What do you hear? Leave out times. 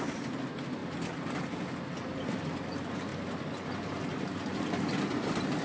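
Car engine and tyre noise heard from inside the cabin while driving on a dirt road.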